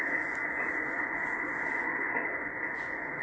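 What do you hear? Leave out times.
Icom IC-775DSP transceiver's speaker giving steady narrow, muffled hiss of band noise on 40-metre lower sideband.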